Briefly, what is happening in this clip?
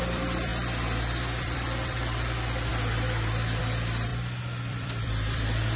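Bulldozer's diesel engine running under load, a steady low drone that changes pitch and level as the load comes and goes.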